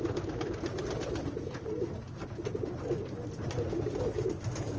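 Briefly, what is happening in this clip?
Several Pakistani high flyer pigeons cooing continuously, their calls overlapping in a low warbling chorus, in a small wooden loft.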